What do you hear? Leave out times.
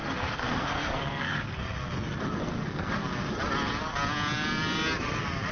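KTM 125SX two-stroke single-cylinder motocross engine revving under riding load, its pitch climbing and dropping several times as the throttle is worked, heard from the bike itself.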